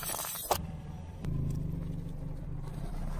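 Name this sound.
car tyre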